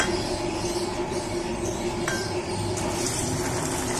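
Hot oil sizzling as a besan-battered pumpkin flower fries in a kadai, the sizzle strongest near the end, with a couple of faint clicks.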